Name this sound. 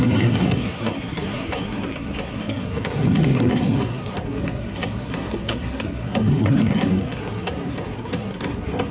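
windscreen wipers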